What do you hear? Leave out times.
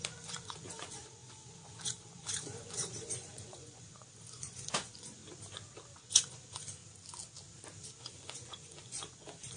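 Close-miked chewing of dry mutton curry and rice eaten by hand: wet mouth clicks, smacks and crunches at irregular intervals over a steady low hum.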